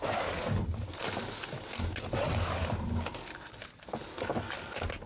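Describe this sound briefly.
Hands scooping moist potting soil, dropping it into a small plastic pot and pressing it down around a cutting.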